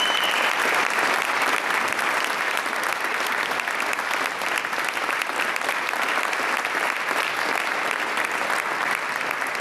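Audience applauding steadily, with a brief high whistle near the start. The clapping thins out near the end.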